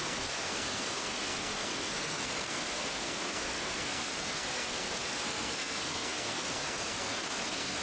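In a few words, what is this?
static noise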